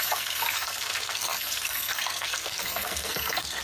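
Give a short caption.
Food deep-frying in hot oil: a steady crackling sizzle with many small pops.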